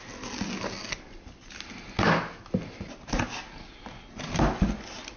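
Cardboard mailing box being opened by hand: light rustling, then three sharp rips or snaps of the cardboard and tape about a second apart, the first the loudest.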